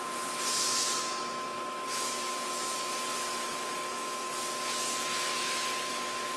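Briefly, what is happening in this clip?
Summit 36DC heavy-duty engine lathe running under power: a steady mechanical hiss with a constant high whine.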